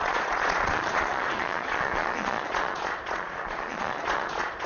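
A small seated audience clapping steadily to welcome a speaker. The clapping fades out at the end as a man begins to speak.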